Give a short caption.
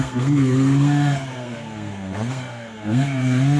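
Motorcycle engine under way.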